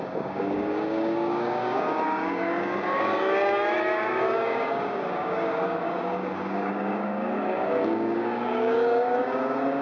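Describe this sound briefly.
Sports car engines, Ferraris among them, driving past with a wash of road noise.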